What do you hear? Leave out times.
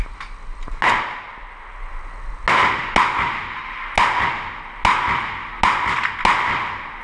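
A VZ-58 Sporter 7.62x39mm short-barrel rifle firing semi-automatic shots at an uneven pace, about twenty in all, sometimes two in quick succession. Each shot is a sharp crack with a short echo, heard through a GoPro camera's microphone, so it sounds thin with little bass.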